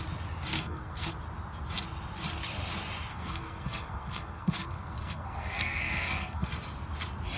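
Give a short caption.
Hands fitting and turning a pump impeller on its shaft against the housing: metal parts rubbing and scraping.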